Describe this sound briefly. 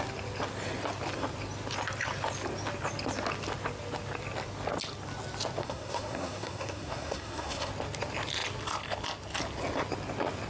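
Close-miked eating by hand: irregular crunching bites and chewing of rice with shrimp in sambal and papaya-leaf urap.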